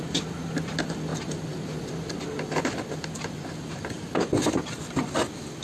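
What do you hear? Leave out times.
Scattered small clicks and taps of a screwdriver and small metal parts on a laptop motherboard while the heatsink screws are undone.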